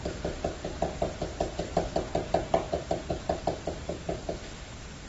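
Dip pen nib tapping rapidly on paper while stippling, about five light ticks a second, stopping near the end.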